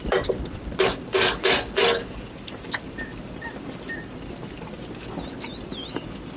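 A wooden spoon knocking against the side of a black metal pot while stirring the filling: about seven sharp knocks, roughly three a second, then a couple of weaker taps and faint ticking.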